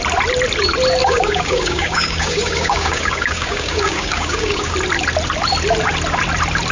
Chaumont-Gistoux, Belgique - The Train river
It's a funny name for a river, but there's nothing about a train there ! The river is called Train. It's a small stream inside a quiet district.